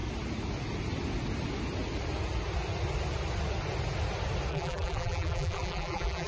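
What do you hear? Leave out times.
Floodwater pouring through the open spillway gates of the Upper Wardha dam into the river below: a loud, steady rush of water during a heavy flood release.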